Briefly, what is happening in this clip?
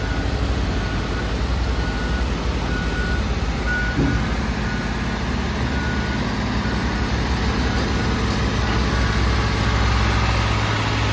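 A heavy MAN tractor unit's diesel engine running low and steady while hauling a railway carriage on a lowboy trailer.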